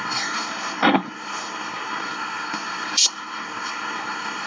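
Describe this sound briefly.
Steady room hum with a few sharp knocks and clatters.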